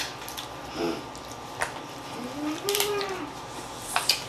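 Crab and lobster shells cracking and snapping as they are picked apart by gloved hands, with eating mouth sounds. Midway there is a short hummed note that rises and falls.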